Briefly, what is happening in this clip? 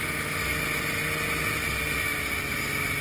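Vintage snowmobile's two-stroke engine running steadily at cruising speed, with wind and road noise.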